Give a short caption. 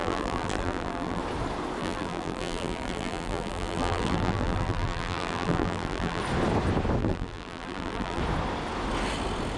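Wind rushing over a GoPro's microphone as a bicycle rides along a city street, mixed with the noise of car traffic going by.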